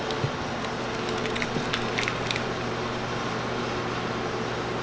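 Steady machine hum with a low, even tone. A few light ticks and rustles come about two seconds in, from hands working on the decal.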